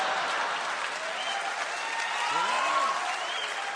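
Live audience applauding, with a few voices calling out over the clapping around the middle.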